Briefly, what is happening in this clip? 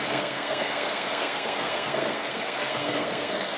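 Electric hand mixer running steadily, its beaters churning a stiff mix of butter and granulated sugar in a stainless steel bowl.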